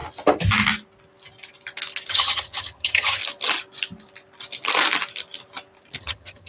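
Foil wrapper of a Panini Absolute Football trading-card pack crinkling and tearing as it is ripped open by hand, in irregular crackly bursts, loudest at the start and again about four and a half seconds in.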